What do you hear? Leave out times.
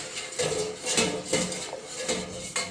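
Metal ladle stirring water in a stainless steel pot, scraping and clinking against the pot's sides and bottom.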